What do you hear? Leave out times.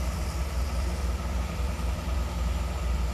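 Long-reach excavator's diesel engine running steadily under work, with a few sharp clanks.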